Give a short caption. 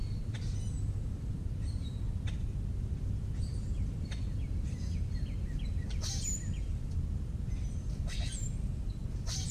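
Wild birds calling: two runs of quick, falling chirps and several sharp high calls, over a steady low outdoor rumble.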